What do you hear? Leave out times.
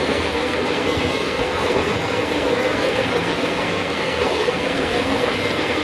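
Steady rush of running water in an otter pool, an even noise that holds the same level throughout.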